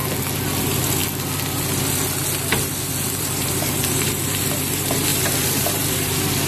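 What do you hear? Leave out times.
Food sizzling in hot oil in a pan, with a few sharp clicks over a steady low hum.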